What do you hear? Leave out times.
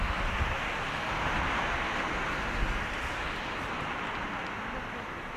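Jet engines of a taxiing Boeing 767-300ER running at low taxi power, a steady rushing hum that gradually fades. Wind buffets the microphone throughout.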